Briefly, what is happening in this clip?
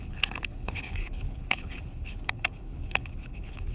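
Passenger train carriage running along the track.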